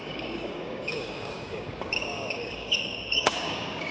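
A badminton doubles rally on a wooden gym floor: sneakers squeak sharply as the players lunge, and rackets strike the shuttlecock with sharp cracks, the loudest about three and a half seconds in.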